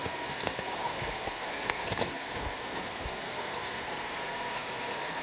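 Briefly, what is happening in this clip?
Water from a small waterfall splashing down a wet rock gully: a steady rushing hiss.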